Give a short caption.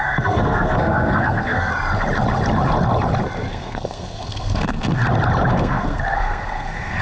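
Underwater scuba breathing.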